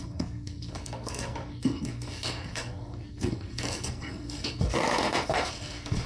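Scattered knocks and footfalls of someone climbing up through a floor hatch on wooden steps, over a steady low hum, with a louder scuffing burst about four and a half seconds in.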